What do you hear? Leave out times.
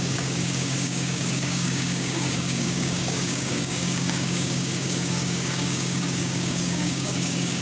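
A steady low hum with a faint hiss holds at an even level throughout, while broth is ladled from a steel pot into bowls.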